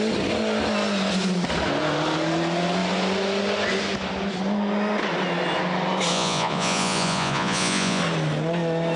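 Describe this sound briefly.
Rally cars at full throttle on a tarmac stage, one after another, their engines revving up and dropping back with each gear change.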